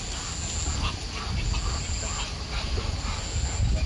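Outdoor ambience dominated by wind rumbling on the microphone. A faint, thin, high-pitched tone comes and goes about every second and a half.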